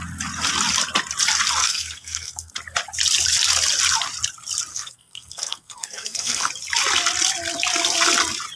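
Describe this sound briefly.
Laundry being washed and rinsed by hand in a basin of soapy water: wet clothes squeezed, lifted and splashed, giving irregular bursts of splashing and dripping with short pauses between.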